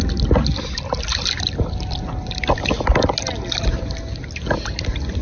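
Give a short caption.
Seawater splashing and sloshing close to the microphone.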